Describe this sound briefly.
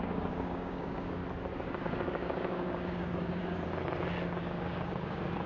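Helicopter flying overhead.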